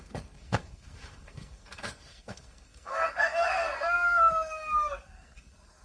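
A rooster crowing once, a long call of about two seconds starting around two and a half seconds in, dropping in pitch as it ends. A few light knocks come just before it, near the start.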